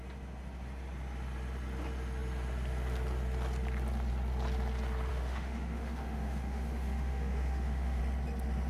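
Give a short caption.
Skid steer loader's engine running steadily, growing louder as the loader drives closer.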